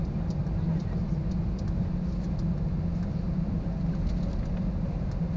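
Cabin noise of an Airbus A320-211 taxiing after landing: a steady low rumble from its CFM56 engines at idle and its wheels rolling on the taxiway, with a few faint light clicks.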